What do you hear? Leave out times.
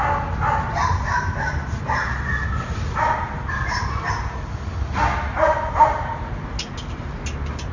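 Dogs barking in quick runs of short barks, over a steady low rumble.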